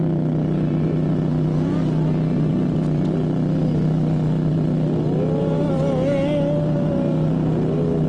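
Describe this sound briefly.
Side-by-side UTV engines on a dirt trail: a loud steady run from inside a moving UTV.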